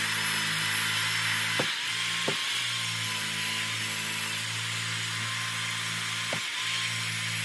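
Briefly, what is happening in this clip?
Corded electric drill spinning a wire wheel brush against a rusty steel maul head to strip the rust: a steady motor whine with a harsh scraping hiss.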